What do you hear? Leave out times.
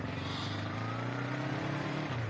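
Motorcycle engine running under acceleration.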